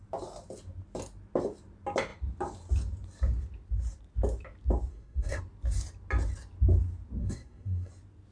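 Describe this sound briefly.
A spatula stirring dry, crumbly rice flour mixed with milk cream in a kadai.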